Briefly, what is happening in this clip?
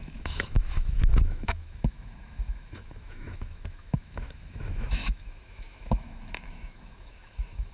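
Underwater sound picked up through a camera housing during a rebreather dive.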